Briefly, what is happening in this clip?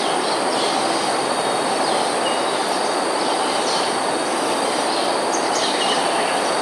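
Outdoor ambience after rain: a steady hiss under a constant high insect drone, with many short, high bird chirps scattered throughout.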